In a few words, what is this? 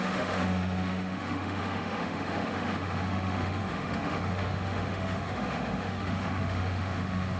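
combine harvester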